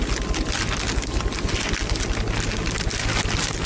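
Plastic zip-top bag crinkling and crackling as it is squeezed and kneaded to mix the liquid inside, over the steady low hum of the boat's motor.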